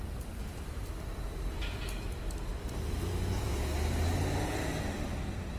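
A car driving past on the street, its engine and tyre noise swelling to loudest about four seconds in, then fading.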